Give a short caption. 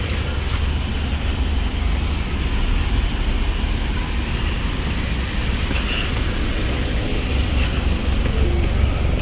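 Outdoor traffic noise: cars moving slowly around a parking lot over a steady low rumble.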